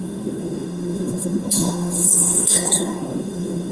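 Small spring-loaded thread snips cutting cotton yarn: a few light snipping rustles from about one and a half seconds in, ending in one sharp click near three seconds in.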